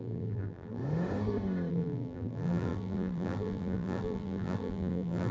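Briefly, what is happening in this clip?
Nissan Rogue's four-cylinder engine revved hard through its exhaust while standing still, in repeated blips.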